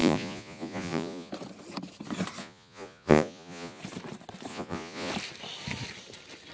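Rustling plastic wrap and irregular knocks as a plastic-wrapped bundle of antenna tubes is handled on clay roof tiles, with one sharp knock about three seconds in.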